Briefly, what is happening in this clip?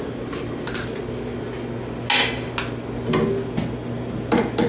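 Metal tools and fittings clinking and knocking against a cast-iron air compressor pump head as it is worked on by hand: a string of separate sharp clicks and knocks.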